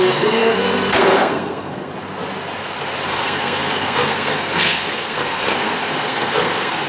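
Building-site noise in a steel-framed shell: a sharp bang about a second in, then a short hiss near five seconds, over a steady rumbling background.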